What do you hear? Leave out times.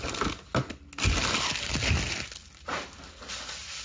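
Foil trading-card pack wrappers crinkling and being crushed by hand, with a few sharp knocks.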